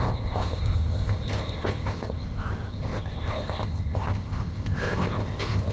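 A few light, sharp clicks and knocks of brake pads and caliper parts being handled, the loudest a little over four seconds in, over a steady low hum.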